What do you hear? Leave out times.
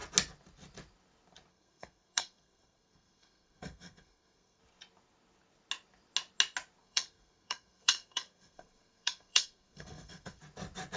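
Fine razor saw cutting through model railway rails: bursts of quick back-and-forth rasping strokes, broken by pauses with scattered light ticks and taps of the blade on the track.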